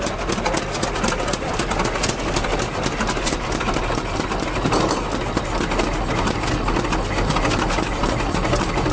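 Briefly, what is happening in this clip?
Antique stationary gas engine running steadily with rapid, even firing pulses.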